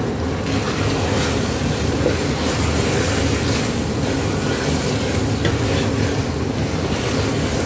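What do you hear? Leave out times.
Chicken pieces frying in desi ghee and onion masala in a stainless steel pot, sizzling while stirred with a wooden spoon.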